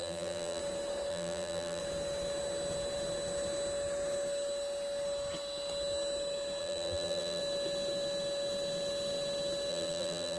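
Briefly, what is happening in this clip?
Ingco 20V cordless handheld vacuum cleaner running steadily with a high motor whine and rushing airflow, sucking wood planer shavings off a concrete floor through its hose.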